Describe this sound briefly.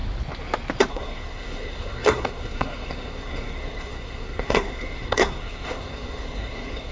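Irregular sharp knocks and clicks, about six loud ones with fainter ones between, over a faint steady background hiss.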